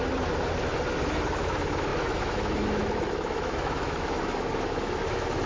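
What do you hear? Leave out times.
Sikorsky S-70C helicopter running close by, its rotor beating fast and steadily over its twin turboshaft engines, with no change in level throughout.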